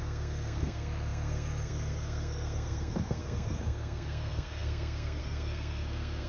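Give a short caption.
Truck-mounted knuckle-boom crane at work: the truck's diesel engine runs steadily to drive the crane's hydraulics as its grab lifts and swings a load of concrete blocks.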